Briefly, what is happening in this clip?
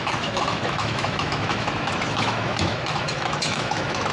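A pair of carriage horses' hooves clip-clopping steadily on a paved street.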